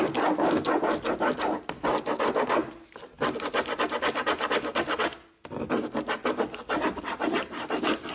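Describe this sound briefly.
A stick rubbed rapidly back and forth over a Prima rub-on transfer sheet, burnishing the design onto a painted fireplace screen. The strokes are scratchy and come in runs.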